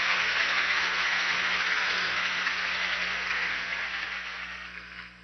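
Congregation applauding: a steady clatter of many hands clapping that dies away over the last second or so.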